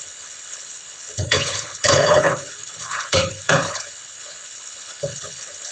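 Slotted metal spatula stirring chicken feet and eggs in a nonstick frying pan, scraping and knocking against the pan several times, loudest between about one and a half and three and a half seconds in. Under it the sauce sizzles steadily over the gas flame.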